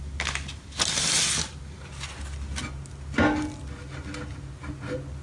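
A rusty front brake drum of a 1947 GMC truck being worked loose on its hub by gloved hands: scattered light metal clicks and a scraping rustle about a second in, then one sharp metallic clunk with a short ring about three and a half seconds in.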